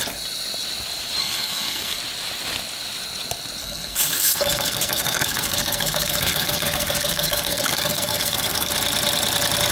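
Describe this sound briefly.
Model three-cylinder steam engine being flicked over by hand: it chuffs briefly and stops, leaving a steady hiss of steam.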